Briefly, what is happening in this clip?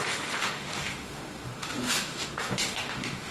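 Scattered small plastic clicks and rustling as hands rummage through loose Lego pieces.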